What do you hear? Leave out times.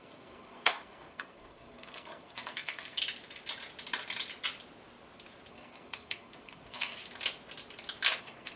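Hands handling small plastic parts and packaging.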